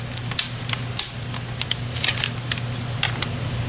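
Scattered sharp clicks and ticks as Torx screws are driven into a plastic router case with a screw gun, over a steady low hum.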